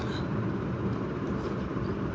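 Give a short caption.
A metal spoon clinking against a plate.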